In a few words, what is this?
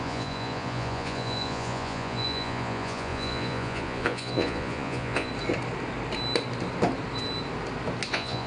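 plastic lid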